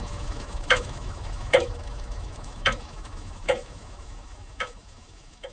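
A clock ticking about once a second, each tick with a short ringing note, fading steadily away along with a low hum beneath it.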